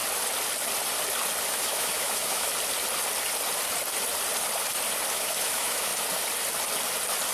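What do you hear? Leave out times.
Shallow rocky stream rushing and splashing over stones and a fallen log in a steady, unbroken hiss of white water.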